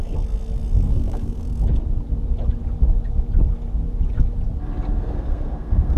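Wind buffeting the microphone with a steady low rumble. From about five seconds in, an approaching boat's outboard motor adds a steady hum.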